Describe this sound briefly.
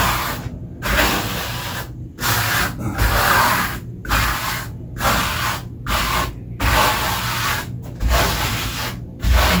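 A trowel scraping wet microcement base coat across mesh on a wall, pressing the mesh into the coat.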